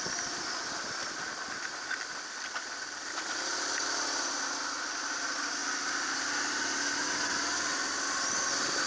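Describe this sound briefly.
BMW R1100GS boxer-twin motorcycle engine running at low road speed, its revs rising and falling several times as the rider accelerates and eases off, with two louder stretches where it pulls harder.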